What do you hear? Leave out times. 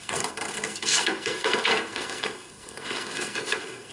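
Food-handling noise: honey-coated fried dough pieces for chak-chak being dropped and pressed by gloved hands into a metal cake ring lined with clear plastic film. It comes as irregular rustles and clicks.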